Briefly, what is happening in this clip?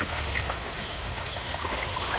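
Soft sloshing and small scattered splashes and drips of shallow muddy water, stirred by someone wading through it and groping in it by hand.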